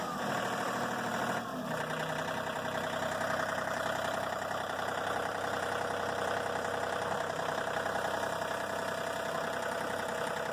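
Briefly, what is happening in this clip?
A John Deere 4105 compact tractor's 41 hp Yanmar diesel running steadily below full throttle just after starting.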